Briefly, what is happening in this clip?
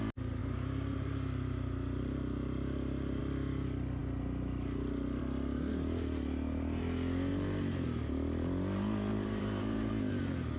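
Yamaha 350 sport quad's engine running under way on a dirt trail, revs rising and falling with the throttle.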